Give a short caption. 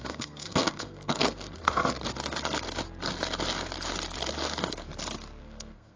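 A thin plastic toy sachet crinkled and torn open by hand.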